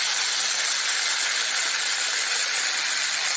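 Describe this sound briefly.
A Saker 4-inch cordless 20-volt mini electric chainsaw running at full speed and cutting through a dead branch.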